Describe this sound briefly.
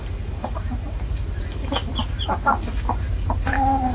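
Backyard hens clucking faintly.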